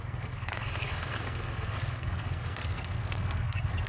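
Radish leaves rustling, with a few short crackles, as a hand pushes in among them and grips the stems, over a low steady rumble.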